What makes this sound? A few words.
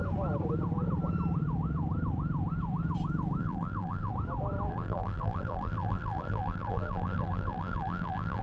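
siren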